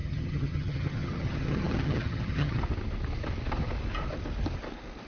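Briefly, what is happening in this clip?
Wind buffeting the microphone as a mountain bike rolls fast down a dirt trail, with scattered clicks and rattles from the bike over bumps.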